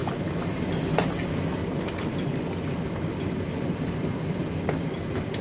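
Thick curry simmering in an aluminium pressure-cooker pot on a gas hob while a wooden spoon stirs it: a steady low rumble with a few scattered soft ticks and pops.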